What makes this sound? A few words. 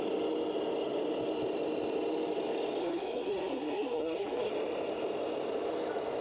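RC truck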